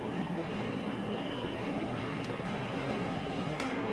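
A 1974 Blanchard 22K-42 vertical-spindle rotary surface grinder running during its magnetic chuck's demagnetizing cycle: a steady machine hum with several steady tones. A sharp click comes about four seconds in.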